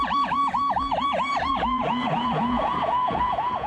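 Ambulance siren in a fast yelp: the pitch sweeps down and back up about five times a second, loud and steady.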